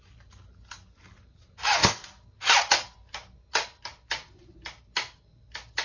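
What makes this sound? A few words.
airsoft rifle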